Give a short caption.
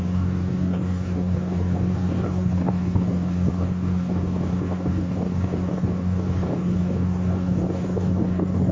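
Small boat's outboard motor running at a steady cruising speed, one constant drone throughout, with water rushing past the hull and wind buffeting the microphone.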